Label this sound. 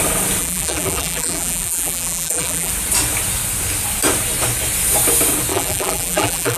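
deep frying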